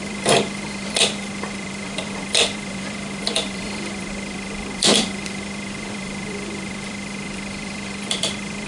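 Fingers handling thin nylon fishing line and a small hook while tying the hook on: about half a dozen short, sharp clicks and scrapes at uneven intervals, the loudest about five seconds in, one a quick double near the end.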